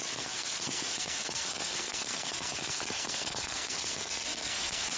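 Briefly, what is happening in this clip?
Heavy tropical rain falling steadily, with many individual drops ticking sharply close by over the constant hiss of the downpour.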